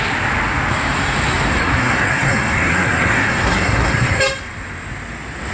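Agra Mas coach bus passing close, its engine running and tyres hissing on the wet road as a steady noise. A short, sharp horn blip about four seconds in, after which the noise drops away.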